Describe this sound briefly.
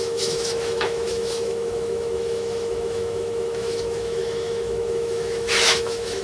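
A faint steady pure tone like a held note.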